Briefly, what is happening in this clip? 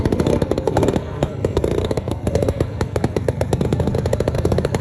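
Bultaco Sherpa T trials motorcycle's air-cooled single-cylinder two-stroke engine running at a crackling idle, blipped several times so that the revs rise sharply and fall back.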